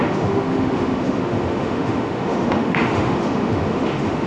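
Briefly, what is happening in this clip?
Three-cushion carom billiards shot.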